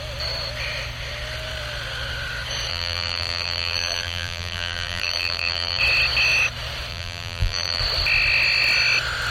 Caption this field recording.
Shortwave reception. Recorded Nov 2001 Wendover, UT in the CLUI residency support unit during my first of many trips to this terminal landscape, on the fringe of the edge of the known world.